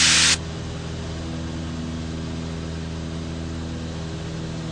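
Steady drone of a Piper PA-34 Seneca II's twin turbocharged Continental six-cylinder engines and propellers in flight, the propellers held at a constant speed by their governors. A loud hiss over it cuts off about half a second in, leaving the engine drone alone.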